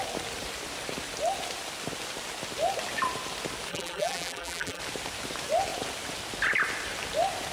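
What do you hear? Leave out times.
Layered nature ambience.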